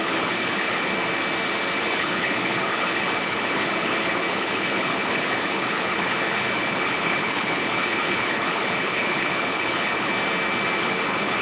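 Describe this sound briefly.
A CNC-converted Central Machinery mill cutting a mold block at its normal cut speed: a steady loud rush from the hose aimed at the cutter, with a steady high whine throughout.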